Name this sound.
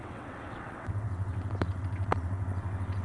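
outdoor ambience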